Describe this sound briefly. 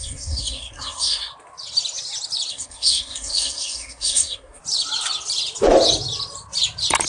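Kofta kebab patties sizzling and crackling in hot oil in a frying pan.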